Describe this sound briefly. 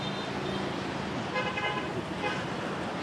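A Hyundai Elantra sedan's engine running as the car pulls away.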